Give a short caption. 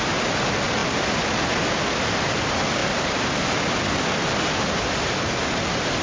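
Krka Falls waterfall and its rapids rushing in a steady, dense wash of water noise.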